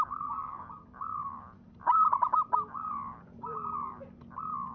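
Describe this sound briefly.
Zebra dove (perkutut) cooing.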